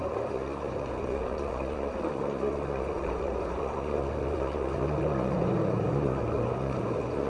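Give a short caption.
Steady, muffled rush of moving water heard underwater.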